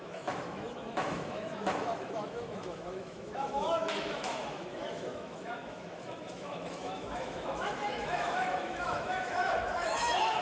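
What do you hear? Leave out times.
Voices calling out in a large hall.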